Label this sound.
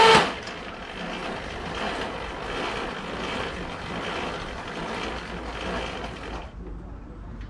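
electric starter motor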